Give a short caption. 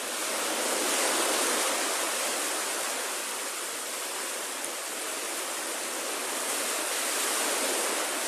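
Small waves breaking and washing up on a sandy beach.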